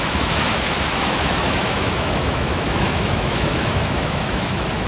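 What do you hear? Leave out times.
Ocean surf washing onto a shore: a continuous noisy wash with a low rumble underneath.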